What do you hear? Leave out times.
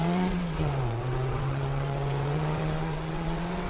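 2004 Mazda Miata's four-cylinder engine driven hard, its pitch repeatedly climbing under acceleration and dropping off.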